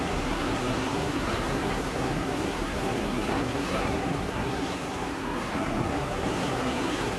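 Super typhoon winds blowing hard outside, heard through a closed window as a loud, steady rushing noise.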